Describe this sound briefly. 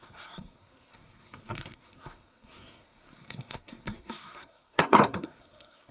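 Dishes and cutlery clinking and knocking as they are handled on a table. The clinks come in a long irregular string.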